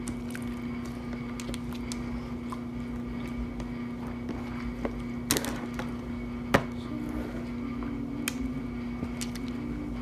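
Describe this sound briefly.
Hand-worked slime being pressed and stretched in a tray, giving scattered soft clicks and pops.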